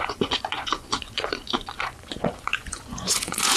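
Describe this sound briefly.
Close-miked eating of McDonald's sweets: repeated crunchy bites into crisp pastry and wet chewing.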